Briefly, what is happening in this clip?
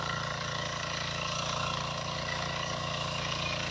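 Walk-behind power weeder's engine running steadily under load while its rotary tines till the soil between crop rows.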